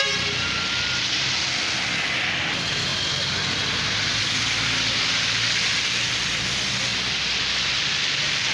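Traffic driving through a flooded road: tyres splashing and hissing through standing water, with engines running under a steady wash of noise. A brief click sounds just after the start.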